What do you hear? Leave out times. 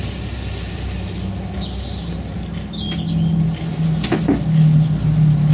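Bristle brush scrubbing and scraping oil paint across a canvas board in swells of short strokes, with a few light knocks.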